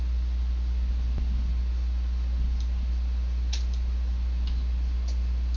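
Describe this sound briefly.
Several faint computer mouse clicks, scattered and irregular.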